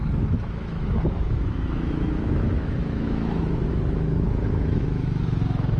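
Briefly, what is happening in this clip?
A car driving past close by.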